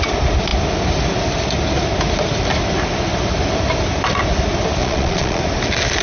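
Light, scattered clicks and taps of small gear being handled, a metal canister and items in a plastic basket, with a brief rapid rattle of clicks near the end, over a faint steady hum.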